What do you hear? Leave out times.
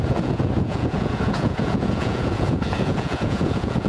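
Diesel railcar train running at speed: a loud, steady rumbling running noise.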